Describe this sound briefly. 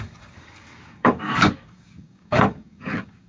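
Wooden boards knocking and thudding as they are handled and laid across attic joists.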